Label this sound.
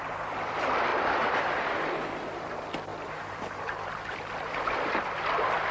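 waves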